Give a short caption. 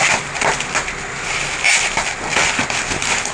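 Bubble wrap being handled and pulled: plastic crinkling and rustling in irregular bursts with sharp crackles.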